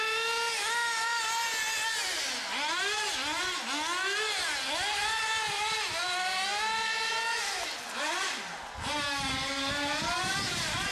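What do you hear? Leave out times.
Nitro-powered HPI MT2 radio-controlled monster trucks running on a track, their small two-stroke glow engines revving up and dropping back over and over as the throttle is worked. At times two engines are heard at once at different pitches.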